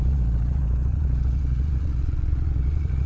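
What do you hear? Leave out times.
Harley-Davidson motorcycle's V-twin engine running at low revs while riding slowly, its note shifting a little now and then.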